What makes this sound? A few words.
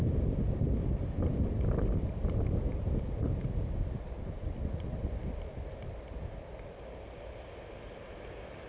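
wind noise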